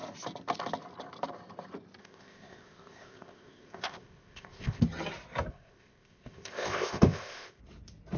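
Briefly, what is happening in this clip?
Workshop handling sounds: a string of scrapes, rustles and clicks as tools and materials are handled.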